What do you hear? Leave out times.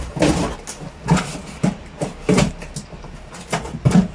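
A cardboard box being handled: a run of separate knocks and taps as its flaps are folded and pressed.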